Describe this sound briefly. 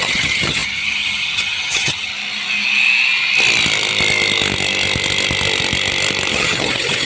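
Electric demolition hammer with a 17 mm hex chisel hammering into a brick wall: a steady motor whine, wavering in pitch, over rapid chisel blows.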